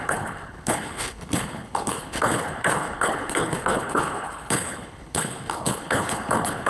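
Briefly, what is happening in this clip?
Table tennis balls clicking in quick runs as a player practises side-spin (hook) serves one after another: racket contact, bounces on the table and balls bouncing on the hall floor.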